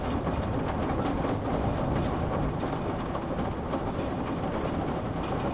Raining on a roof window recordet with my Zoom H4n Pro field recorder